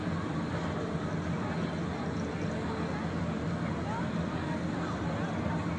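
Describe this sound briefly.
Ford pickup truck's engine running steadily at high revs under heavy load as it drags a weight-transfer pulling sled.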